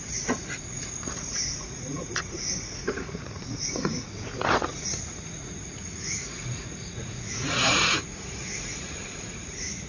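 Insects chirring in a steady high tone, with scattered small clicks of handling; a sharp click about four and a half seconds in and a short rustle around seven and a half seconds in.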